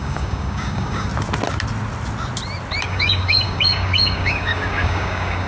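Two sharp knocks about a second in, then a quick run of about eight short, high chirping bird calls lasting under two seconds.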